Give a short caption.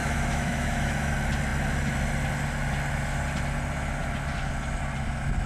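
Tractor engines running steadily.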